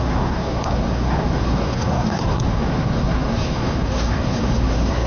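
Fingers handling a small plastic toy piece while putting a sticker on it: light rubbing and three short sharp clicks, the loudest about two and a half seconds in.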